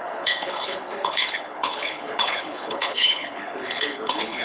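Kitchen utensils and dishes clinking and tapping lightly while ingredients are handled: about ten short, irregular clinks.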